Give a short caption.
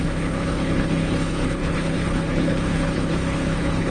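Caterpillar E70B excavator's diesel engine idling steadily.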